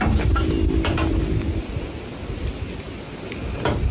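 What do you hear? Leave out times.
A handful of sharp knocks and clacks, five or so.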